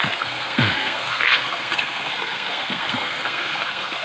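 Small rocky forest stream running and trickling steadily over stones in shallow water. A few brief louder rustles or knocks come in the first second and a half.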